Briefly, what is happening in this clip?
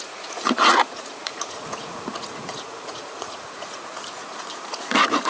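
A knife chopping fresh parsley on a plastic cutting board.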